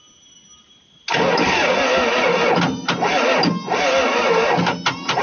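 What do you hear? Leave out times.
Excavator diesel engine, unused for five years, cranked on its starter.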